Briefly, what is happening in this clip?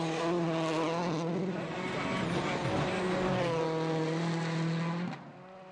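World Rally Car engine running hard at high revs, its pitch wavering and climbing.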